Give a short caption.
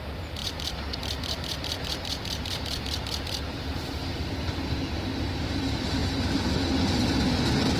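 Class 37 diesel-electric locomotive.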